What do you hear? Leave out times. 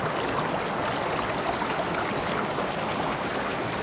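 Shallow mountain stream running over stones and pebbles, a steady rush of water.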